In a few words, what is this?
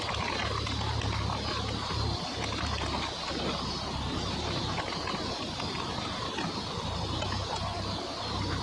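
birds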